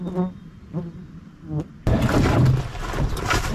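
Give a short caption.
A few faint whistled bird notes, stepping down in pitch, and several light knocks over quiet.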